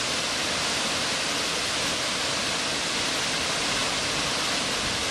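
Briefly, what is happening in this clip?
Waterfall pouring over a wide rock ledge into churning white water: a steady, even rush of falling water.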